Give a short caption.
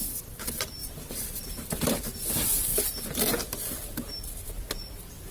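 Lada Vesta's plastic lower dashboard trim panel being handled and pressed into place.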